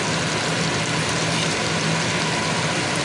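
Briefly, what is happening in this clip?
Chicken tagine simmering in an earthenware tagine on a gas stove: a steady sizzling, bubbling hiss with a low steady hum underneath.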